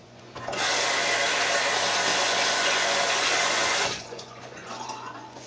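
Bathroom sink tap running for about three and a half seconds, starting suddenly about half a second in and then shut off, followed by a few faint splashes and handling sounds.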